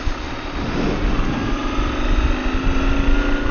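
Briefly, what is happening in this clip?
Motorcycle engine running while riding, with wind rush over the helmet microphone.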